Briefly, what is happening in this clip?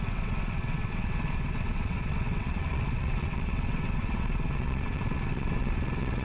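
Helicopter cabin noise in flight: the continuous drone of the engine and rotor.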